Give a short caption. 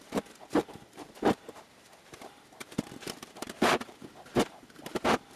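Ceramic fiber insulation blanket and a steel ammo can being handled with gloved hands: irregular short rustles, scrapes and knocks as the blanket is pressed into the can, with quiet gaps between them.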